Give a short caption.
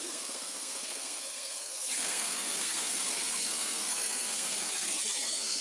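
MK5 rock drill running on compressed air.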